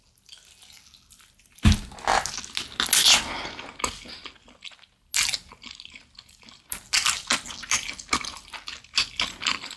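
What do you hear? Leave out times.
Close-miked biting and chewing of a sauced roasted chicken drumstick, with repeated wet, sticky mouth sounds as meat and skin are torn off and chewed.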